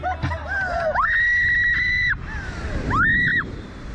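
Riders screaming as the slingshot ride fires them upward: rising yelps, then one long high scream of about a second and a shorter one near the end, over a rush of wind on the microphone.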